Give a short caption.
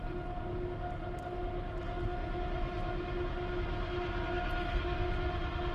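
Passing train heard across the river: a long, steady held tone with overtones over a continuous low rumble.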